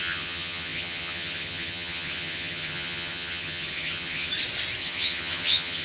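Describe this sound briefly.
A steady, high-pitched insect chorus of a summer evening.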